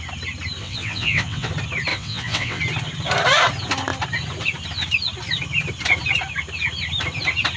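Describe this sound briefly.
A flock of broiler chickens in their shed, chirping and peeping continuously in a dense chorus.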